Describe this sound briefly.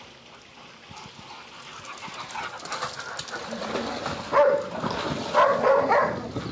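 Several dogs barking in short bursts while they play-fight.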